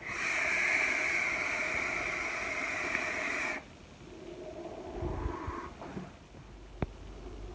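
A long draw on a vape, a steady hiss of air through the heated coil lasting about three and a half seconds, then a softer breathy exhale of the vapour cloud. A single small click comes near the end.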